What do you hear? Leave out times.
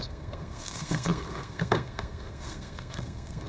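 Razor blade trimming rubber pond liner along the top edge of a pine grow bed: irregular short scrapes and clicks.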